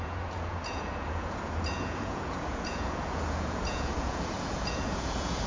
Rijeka, Croatia - train rijeka street